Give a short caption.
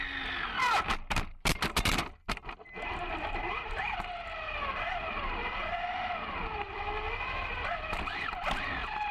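Electric radio-controlled car running on asphalt, heard from a camera mounted on its roof.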